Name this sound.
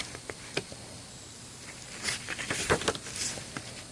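paper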